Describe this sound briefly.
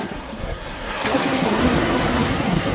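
Sea washing against a rocky shore with wind buffeting the microphone.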